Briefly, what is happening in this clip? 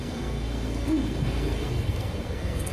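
Street traffic: a steady low rumble of passing vehicles.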